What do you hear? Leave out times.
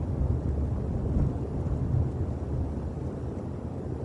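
Wind buffeting an outdoor nest camera's microphone: a loud, uneven low rumble throughout.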